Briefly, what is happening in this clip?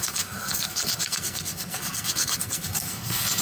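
A pen rubbed hard back and forth over folded paper on a desk, making a quick, irregular scratching with a few louder strokes. The pressure transfers the graphite of a pencil drawing through to the folded-over half of the sheet.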